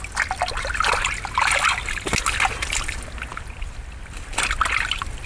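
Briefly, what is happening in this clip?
Hands sloshing and splashing in shallow muddy water in irregular bursts as they grope through the mud for fish, with a couple of sharper slaps.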